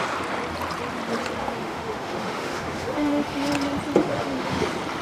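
Choppy river water lapping and splashing around a small boat, a steady rush, with faint voices murmuring briefly in the middle.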